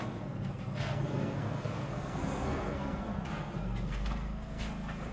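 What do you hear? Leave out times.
An engine runs steadily under the whole stretch. Metal shovels scrape and knock in wet concrete.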